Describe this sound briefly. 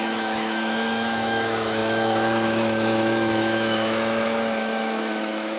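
Handheld leaf blower running steadily, a droning tone that swells and dips a little in loudness as it is swept over a paved driveway.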